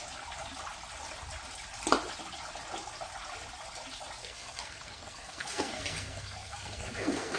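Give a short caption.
Steady rush of running water in a large fish tank.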